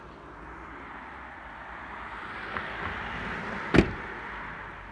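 A car door being shut: one solid thump about three and a half seconds in, over low background noise that swells a little just before it.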